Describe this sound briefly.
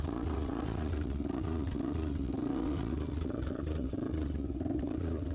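ATV engine idling steadily just after being started.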